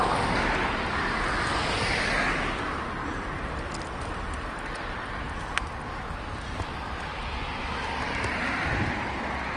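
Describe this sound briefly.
Motor vehicles passing.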